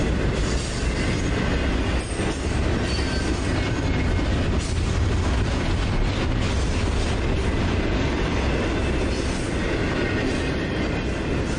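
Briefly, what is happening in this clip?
Double-stack intermodal freight cars rolling past close by: a loud, steady rumble and clatter of steel wheels on the rails, with a light high squeal from the wheels.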